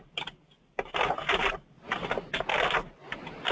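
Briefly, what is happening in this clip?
Computer keyboard typing in irregular runs of keystrokes with short pauses between them.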